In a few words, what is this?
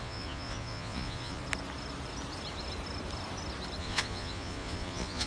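insects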